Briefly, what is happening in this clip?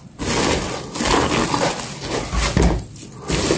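Plastic film around a cardboard parcel rustling and crinkling under knit-gloved hands as it is turned over, with a few soft knocks as the parcel meets the wooden table.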